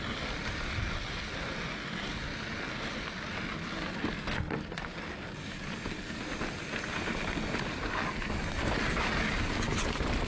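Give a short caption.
Mountain bike riding a dirt trail: tyres crackling over gravel and the bike rattling, with wind rumbling on the microphone.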